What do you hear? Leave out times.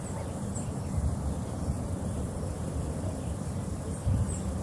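Outdoor dawn ambience: a steady low rumble with a few soft low thumps, and faint short high-pitched chirps now and then.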